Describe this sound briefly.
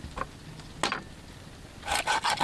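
Cleaver blade scraping along a snake's skin on a wooden chopping board.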